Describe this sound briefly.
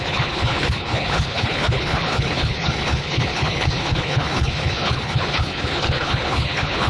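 Sawmill engine idling steadily with a regular pulsing beat.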